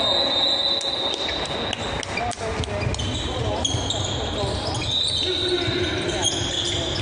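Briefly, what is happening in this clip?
Indoor handball play in a large, echoing sports hall: the ball bouncing and slapping on the court floor while players call out and shout to each other.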